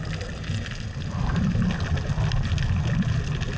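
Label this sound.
scuba bubbles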